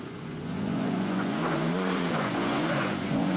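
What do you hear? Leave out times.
Off-road racing vehicle's engine running hard.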